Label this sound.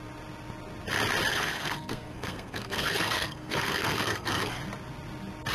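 electric motor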